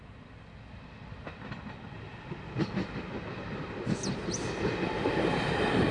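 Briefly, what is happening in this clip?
Locomotive-hauled passenger train of blue HŽ coaches passing over a level crossing.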